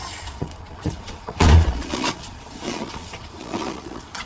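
A single heavy thump about one and a half seconds in as the driver's door of a Freightliner truck cab is shut. Softer rustling follows as the seatbelt is drawn across, with a sharp click right at the end.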